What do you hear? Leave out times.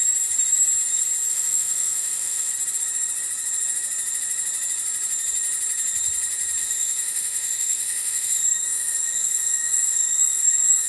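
Cicada chorus.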